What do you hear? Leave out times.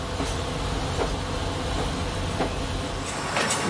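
Budd RDC rail diesel car rolling past at track level, its wheels clacking over the rail joints along with the running of its Detroit Diesel 110 engine.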